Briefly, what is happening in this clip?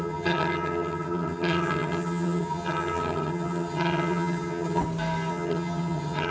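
The parish church's bells, cast by Oberascher in 1948, pealing together: several bells tuned c', e', g' and a' swing and strike over and over in overlapping strokes, their tones hanging on between strikes.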